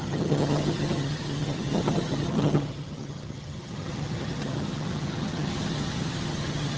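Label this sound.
wind noise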